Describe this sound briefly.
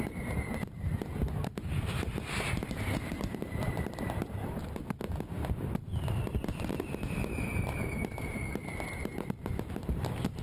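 Mascletà firecrackers going off in a dense, continuous rattle of rapid bangs.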